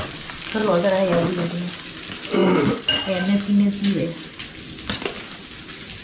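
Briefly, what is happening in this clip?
Beef slices sizzling on a hot electric griddle, a steady frying hiss with a few sharp clicks.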